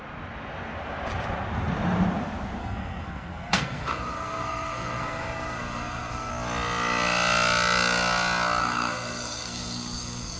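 American Standard Silver series heat pump outdoor unit: a rushing noise rises and falls, then a sharp click about three and a half seconds in. After the click comes a steady compressor hum with several tones, and a hiss that swells and fades in the middle.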